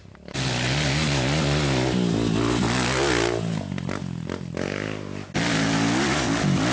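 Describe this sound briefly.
Enduro dirt bikes revving hard on a dirt trail, engine pitch rising and falling again and again as riders accelerate and shift through the gears. Riders pass one after another, and the sound breaks off abruptly a few times between passes.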